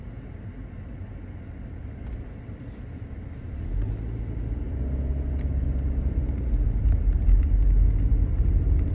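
Road and engine noise heard inside a moving car's cabin: a low rumble that grows louder from about halfway through, with a few faint light clicks or rattles near the end.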